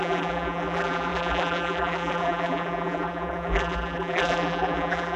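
Ice hockey rink game sounds: a steady hall-wide noise with faint distant voices, broken by a few sharp knocks of sticks, puck and boards, the loudest about one and a half and four and a half seconds in.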